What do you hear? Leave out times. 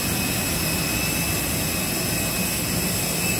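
Steady jet-turbine rush with several high, steady whining tones on top.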